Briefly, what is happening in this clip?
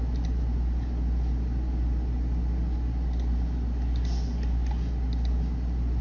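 A steady low hum, with a few faint clicks scattered through it from a computer mouse.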